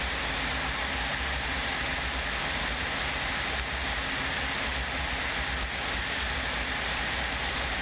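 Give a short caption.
Helicopter in flight heard from a camera mounted on its outside: a loud, steady rush of rotor and engine noise mixed with wind on the microphone.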